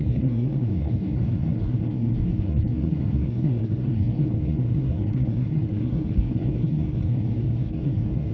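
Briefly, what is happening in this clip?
Cabin noise inside a Boeing 737-800 in flight: a steady low rumble from its CFM56-7B turbofan engines and the airflow.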